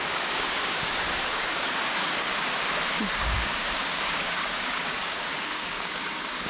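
Steady rushing of a shallow creek pouring over rock ledges and small cascades at the top of a waterfall.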